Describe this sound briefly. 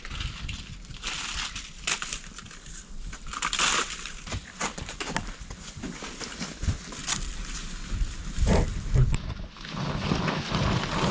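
Dry fallen leaves crunching and rustling as someone moves through them while handling and pulling a nylon rope between trees.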